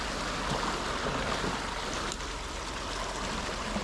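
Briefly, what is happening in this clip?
Water running steadily as a small stream spills through a beaver dam of sticks and mud, with about three light clicks.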